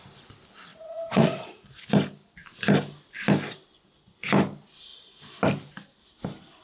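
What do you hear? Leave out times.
Large kitchen knife slicing a bell pepper into strips on a wooden cutting board: about nine separate cuts at uneven spacing, each ending in a sharp knock of the blade on the board.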